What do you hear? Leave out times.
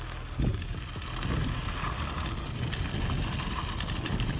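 Wind buffeting the microphone of a handlebar-view camera while riding an electric mountain bike, mixed with the rumble of its tyres rolling over a gravel path.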